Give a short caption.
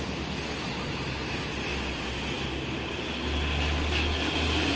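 Heavy diesel trucks and motorcycles passing close by on a busy highway, engines running and tyres on the road.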